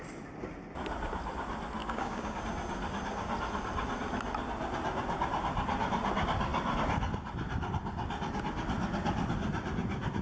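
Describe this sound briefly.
BR Standard Class 4MT 2-6-0 steam locomotive 76079 working a train, its exhaust and the running of the train heard together.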